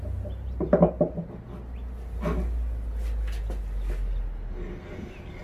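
Cast-iron saddle of a Harbor Freight mini mill sliding onto its freshly oiled dovetail ways: a low rumble of metal gliding on metal, smooth, with a few small clicks and knocks, the rumble stopping a little before the end.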